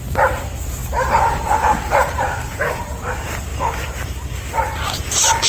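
Golden Retriever puppy barking in short high yips, with a quicker, louder run of sharp yips near the end.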